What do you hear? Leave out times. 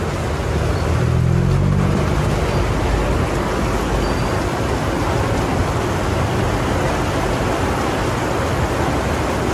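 Heavy rain pouring steadily on a street, an even hiss.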